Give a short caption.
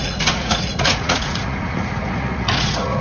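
Quarters clinking and dropping in a coin pusher machine: scattered sharp clicks of coins landing and sliding on the playfield over the machine's steady low hum.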